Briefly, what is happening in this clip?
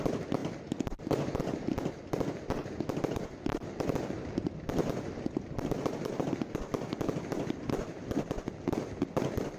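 Zeus Fireworks 'Legend' firework barrage firing.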